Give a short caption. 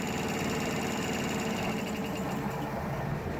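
Electric traction motor of a Ganz MXA HÉV electric train running, heard through an open floor hatch.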